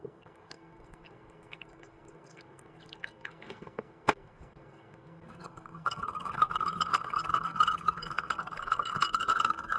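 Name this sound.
kitchen knife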